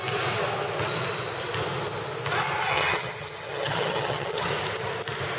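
A basketball bouncing on a hardwood gym floor as it is dribbled, with sneakers squeaking in short high chirps on the court.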